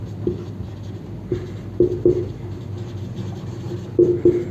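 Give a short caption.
Marker pen squeaking across a whiteboard in short strokes while a line of text is written.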